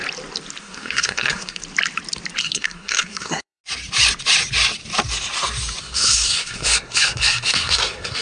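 Handling noise: hands and sleeves scraping and rubbing against a fishing rod close to the microphone, with scattered short clicks. The sound breaks off in a brief gap about three and a half seconds in.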